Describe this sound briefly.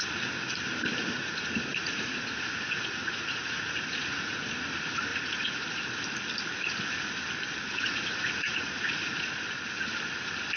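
Heavy rain falling: a steady hiss with frequent sharp splats of drops hitting.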